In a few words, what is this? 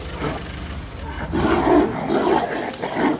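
tiger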